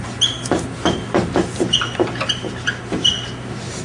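Dry-erase marker squeaking on a whiteboard as a word is written and underlined: a quick run of short squeaky strokes, the loudest near the end.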